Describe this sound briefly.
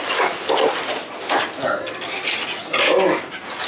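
Latex twisting balloons squeaking and rubbing against one another as they are squeezed, twisted and locked into pinch twists. The squeaks come in a dense, irregular run of short bursts.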